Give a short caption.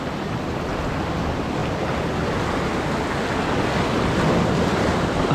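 Sea surf breaking against coastal rocks and washing through the channels between them, with some wind on the microphone.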